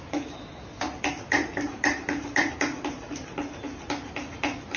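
A hand beats idli batter of ground rice, urad dal and poha in a glass bowl. It makes quick rhythmic slaps and clicks, about four a second, and a few of them ring briefly off the glass.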